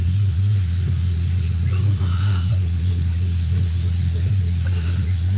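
A steady low hum at an even level, with faint high-pitched insect trilling, likely crickets, above it.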